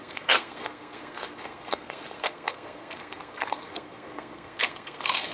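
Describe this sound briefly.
Close-up crunching and chewing of crispy deep-fried pork mesentery (chicharon bulaklak): sharp, irregular crunches from bites and chewing, several of them much louder than the rest.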